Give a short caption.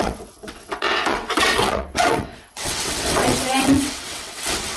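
Large plastic bag rustling and crinkling as an inflated rubber balloon is pushed into it and rubs against the plastic.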